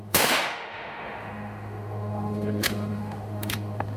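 A single shot from a heavy-barrel Savage .17 HMR bolt-action rifle: one sharp crack with a fading echo. Several short clicks follow near the end as the bolt is worked. A steady low hum runs underneath.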